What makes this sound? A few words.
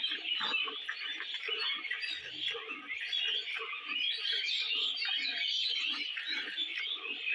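birds, milking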